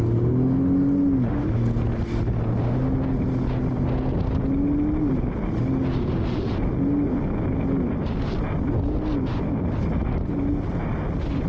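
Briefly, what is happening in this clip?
Jet ski engine running hard, its pitch rising and falling over and over as the craft rides over the water, with wind buffeting the microphone and short sharp hits throughout.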